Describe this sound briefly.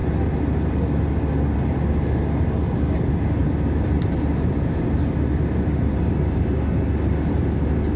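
Jet airliner cabin noise in flight: the engines and rushing air make a steady, even drone, heaviest in the low end.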